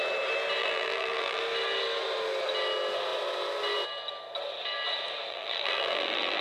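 K-Line NYC J1e Hudson O-gauge model steam locomotive's sound system blowing a steam whistle, which cuts off about three and a half seconds in. After a short dip, steady running noise follows.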